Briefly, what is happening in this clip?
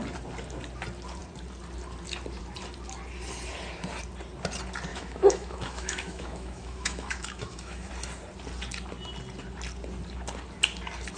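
Eating sounds of two people eating rice and curry by hand from steel plates: fingers mixing rice on the plates and chewing, heard as many small scattered clicks and smacks.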